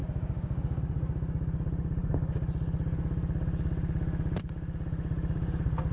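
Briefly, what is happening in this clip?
A motor vehicle's engine running steadily.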